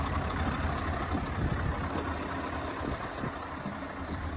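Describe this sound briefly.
Scania S520's V8 diesel idling steadily.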